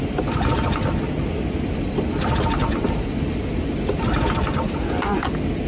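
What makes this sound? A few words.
recoil starter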